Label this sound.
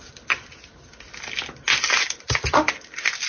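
washi tape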